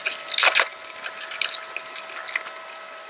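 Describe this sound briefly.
Rapid clicks and rattles of plastic covers and small parts being handled and snapped into place on an Elna Experience 550 sewing machine as it is reassembled, the audio sped up so the clicks come quick and thin.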